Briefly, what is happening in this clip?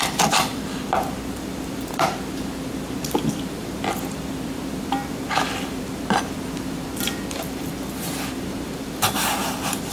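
Chef's knife cutting peeled potatoes on a plastic cutting board: irregular sharp knocks of the blade against the board.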